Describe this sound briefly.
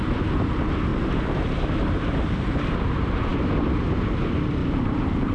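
Motor vehicle engine pulling away.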